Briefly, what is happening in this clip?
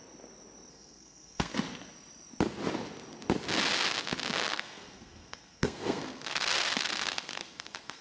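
A 19-shot consumer fireworks cake with 1.5-inch (40 mm) tubes firing.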